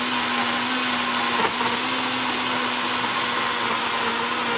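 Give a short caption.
A few light clicks at the controls.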